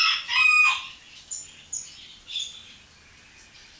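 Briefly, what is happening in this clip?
Felt-tip marker drawing lines on a whiteboard: a steady series of short, high, scratchy strokes.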